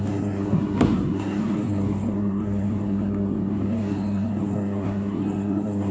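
Steady low mechanical hum, as from a running appliance or fan motor, with a light knock about half a second in.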